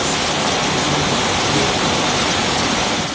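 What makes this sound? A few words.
room noise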